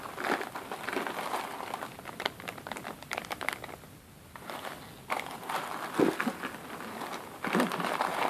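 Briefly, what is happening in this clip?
Clear plastic zip-lock bags crinkling and rustling as they are handled and pulled open.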